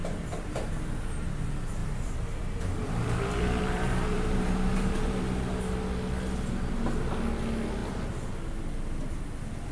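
A motor vehicle's engine running close by over a steady street rumble. It comes up about two and a half seconds in and fades away near the end.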